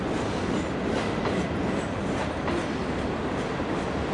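A train rolling past: a steady rumble of wheels on rail, with irregular clicks as the wheels cross rail joints.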